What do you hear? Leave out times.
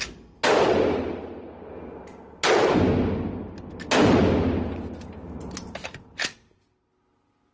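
Gunshots in an indoor shooting range, about nine of them at uneven intervals, each ringing off the walls with a long echoing decay, with a few faint metallic clicks between them.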